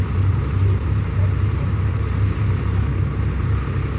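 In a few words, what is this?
log saw; tractor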